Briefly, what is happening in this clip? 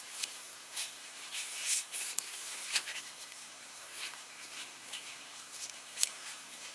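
Fingers handling and twisting thin wire leads together: faint, scattered rustles and small ticks.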